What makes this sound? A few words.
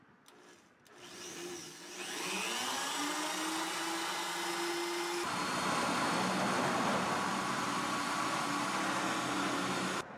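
electric drill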